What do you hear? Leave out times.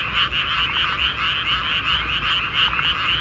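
Chorus of many rice-paddy frogs calling together: a dense, steady mass of rapid, overlapping croaks that never pauses.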